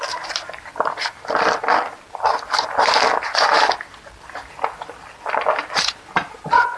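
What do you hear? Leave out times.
Paper and aluminium foil crinkling and rustling in irregular bursts as hands twist wire around a newspaper-wrapped foil packet and handle it.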